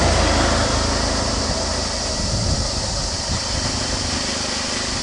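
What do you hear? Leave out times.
Ashok Leyland bus passing slowly at close range.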